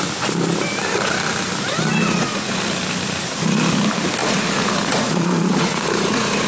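Siberian cat purring faintly, swelling and fading in a slow breathing rhythm about once every second and a half. Two light clicks come near the middle, with faint thin high squeaks here and there.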